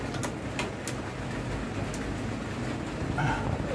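Irregular metallic clicks and taps of hand wrenches on a bolt and nut as they are tightened on a scooter's steering-damper bracket.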